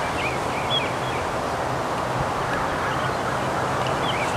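Outdoor ambience: a steady background hush with small birds chirping faintly a few times, in a cluster about half a second in and again near the end.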